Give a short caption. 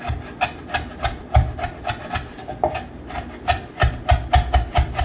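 Kitchen knife chopping fresh herbs on a wooden cutting board.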